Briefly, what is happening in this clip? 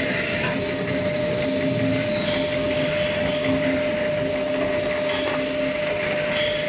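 Toilet paper production line machinery running with a steady hum and a high whine.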